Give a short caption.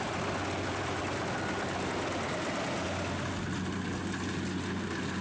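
A small farm tractor's engine hums steadily.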